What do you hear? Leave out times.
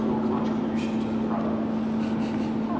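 A man's voice talking to a room, over a constant low hum.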